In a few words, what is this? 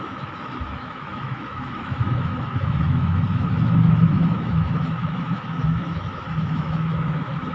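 background noise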